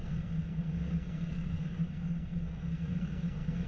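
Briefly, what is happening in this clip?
Microlight flying boat's engine and pusher propeller in flight, a loud steady drone that holds at one pitch.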